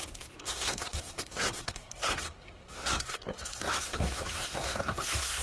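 A fabric-covered Reflectix window cover, foil-faced bubble insulation, crinkling and rustling in irregular bursts as it is pushed and pressed into a van window by hand.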